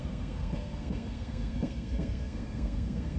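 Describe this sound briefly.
LNER InterCity 225 train of Mark 4 coaches rolling past, its wheels clicking over rail joints over a steady rumble.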